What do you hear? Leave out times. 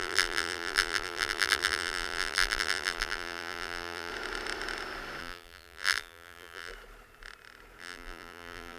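Cummins turbodiesel engine of a Dodge Ram 2500 revving up and falling back several times during short plow pushes, with a high whine that rises and falls with the revs. The steel plow blade scrapes and crunches through heavy, dense snow.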